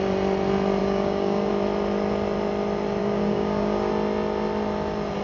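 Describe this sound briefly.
Yamaha MT25's 250 cc parallel-twin engine running while riding.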